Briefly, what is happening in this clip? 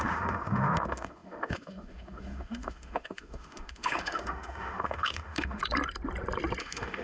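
Water sloshing and gurgling around a camera held underwater, with many sharp clicks and knocks.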